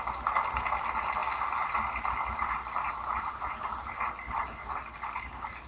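An audience applauding: a dense patter of many hands clapping that starts sharply and eases off slightly towards the end.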